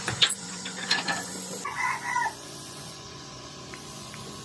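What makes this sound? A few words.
electric motor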